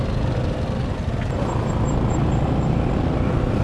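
Yamaha FZ V3 motorcycle's single-cylinder engine running steadily as the bike rides on, with wind rushing over the microphone.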